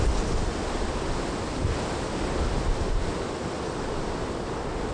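Wind blowing on the microphone: a steady rushing noise, heaviest in the deep end, that swells and eases with the gusts.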